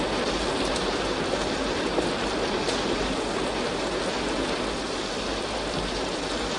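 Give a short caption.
Steady rainfall, a continuous even hiss of rain coming down.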